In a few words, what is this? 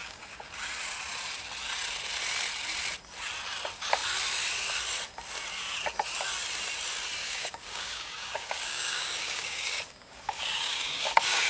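RC car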